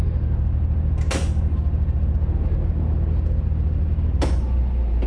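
Harbour assist boat's diesel engine running steadily with a low pulsing note that evens out about four and a half seconds in. Three short, sharp hisses cut in: one about one and a half seconds in and two near the end, as the control levers are worked.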